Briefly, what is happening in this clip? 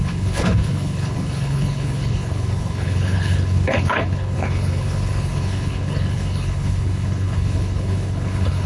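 A steady low hum with a few short knocks and clicks of handling against the wooden cabinet front.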